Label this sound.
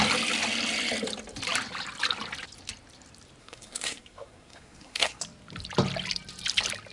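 faucet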